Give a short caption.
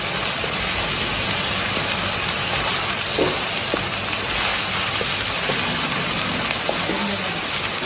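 Minced meat, sausage and carrot frying in a wok with a steady sizzle, while a wooden spatula stirs and scrapes through it, with a few sharper knocks against the pan.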